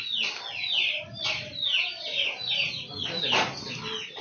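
Rapid, high-pitched peeping from birds, about three falling peeps a second, with splashes and wing flaps as pigeons bathe in a shallow muddy puddle; the loudest splash comes about three and a half seconds in.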